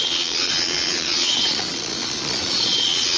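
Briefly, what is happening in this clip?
Dryer vent cleaning equipment running steadily.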